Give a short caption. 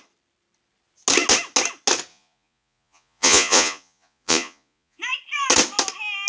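Plastic toy mallets tapping the pop-up moles of a light-up whack-a-mole game, in quick runs of taps with short pauses between.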